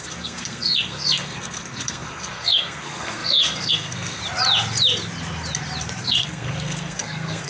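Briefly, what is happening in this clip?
A small caged songbird chirping over and over: short, high notes that each drop in pitch, coming in quick runs.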